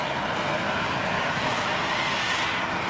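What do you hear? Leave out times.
F-35B Lightning II hovering on its jet engine and lift fan: a loud, steady jet roar.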